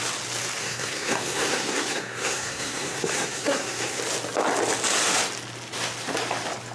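Bubble wrap crinkling and rustling as a package is unwrapped by hand, with small crackles throughout and a louder rustle about five seconds in.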